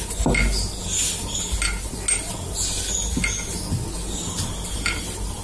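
Light knocks and taps against a round rolling board as stuffed buckwheat-flour dough is pressed out by hand, with faint rubbing of the dough. The loudest knock comes about half a second in, another a couple of seconds in, and a few softer taps follow.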